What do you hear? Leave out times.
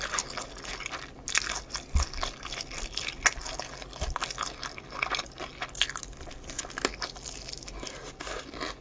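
Close-miked bites and chewing of crispy BBQ Golden Olive fried chicken drumsticks: the fried crust crunches and crackles in quick, irregular clicks, with louder clusters of crunches as fresh bites are taken, between softer chewing.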